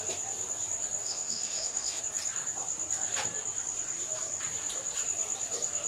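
A cricket trilling faintly and steadily in a high, slightly pulsing tone. A short run of four quick chirps comes about a second in, with a few faint taps.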